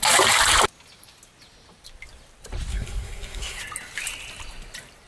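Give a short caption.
Water sloshing and trickling around a small wooden boat.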